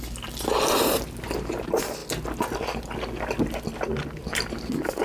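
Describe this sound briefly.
Close-miked eating sounds.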